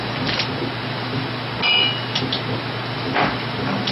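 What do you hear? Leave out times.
A few short, sharp computer mouse clicks.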